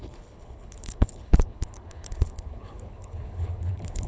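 Handling noise from a handheld phone being moved and turned: a string of small clicks and rubs on the microphone, with two louder knocks about one and a half seconds in.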